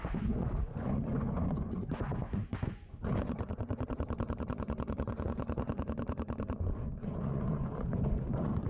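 Paintball marker firing: scattered pops at first, then a rapid, even string of about a dozen shots a second lasting about three seconds, then more scattered shots. The sound cuts off suddenly near the end.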